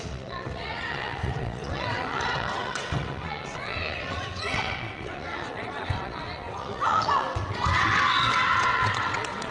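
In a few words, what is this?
volleyball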